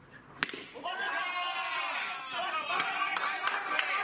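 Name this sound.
baseball bat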